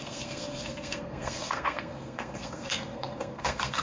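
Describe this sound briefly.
Thin diary paper being handled as sewn pages are peeled apart from the binding: irregular crinkles, rustles and sharp paper snaps.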